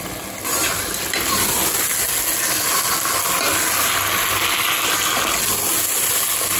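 Chicken pieces frying in an onion-tomato masala in a steel pressure cooker pan, with a steady sizzle that gets louder about half a second in as they are stirred. A wooden spatula scrapes and knocks against the pot a few times.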